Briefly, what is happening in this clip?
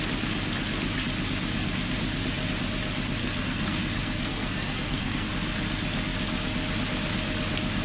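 GE diesel-electric locomotives of a loaded coal train, led by an AC4400CW, working hard up a grade while still out of sight. They make a deep, steady engine rumble that grows gradually louder as the train approaches.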